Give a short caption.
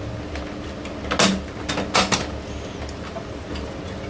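Sharp clicks and knocks of plastic printer parts being handled inside an HP LaserJet Pro M278-M283 while it is taken apart.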